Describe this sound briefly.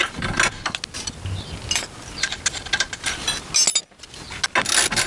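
Metal hand tools and a scissor jack being worked under a car's front suspension: irregular clinks, clatters and clicks of steel on steel.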